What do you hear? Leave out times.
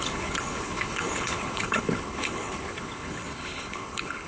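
Close-up eating sounds of people biting and chewing roasted pig leg by hand, an irregular run of sharp crunches and clicks.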